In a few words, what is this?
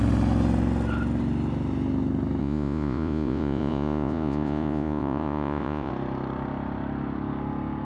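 race car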